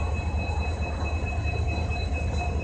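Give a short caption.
Diesel locomotive of a passenger train running with a steady low rumble, and a steady high-pitched whine over it.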